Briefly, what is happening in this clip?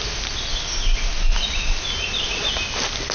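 A small songbird twittering in a short high run of chirps.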